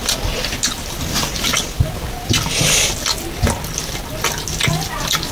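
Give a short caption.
Close-up eating sounds: wet chewing, lip smacks and small clicks as rice and fish curry are eaten by hand from a metal plate.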